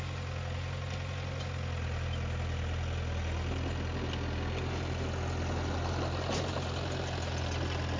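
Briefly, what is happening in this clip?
Heavy earthmoving machine's diesel engine running at a steady idle.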